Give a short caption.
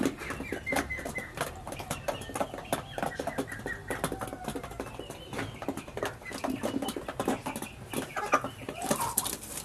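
Half-grown chickens pecking at their fattening feed on a hard floor: a dense run of quick taps, with clucks and short calls now and then.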